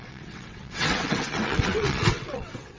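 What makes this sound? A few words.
human voice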